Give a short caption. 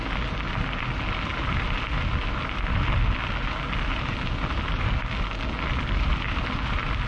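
Steady road and wind noise inside a moving car, a deep rumble under an even hiss that does not change.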